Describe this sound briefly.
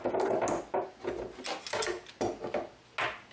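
Metal bar clamps and thin wooden strips being handled on a workbench.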